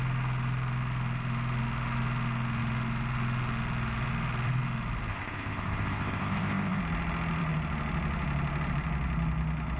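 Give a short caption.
Racing powerboat's engine running under way, heard from on board with water and wind noise.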